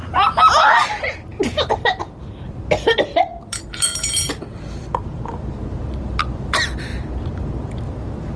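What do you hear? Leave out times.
Two people coughing, gagging and spluttering with mouths full of fizzing baking soda and vinegar.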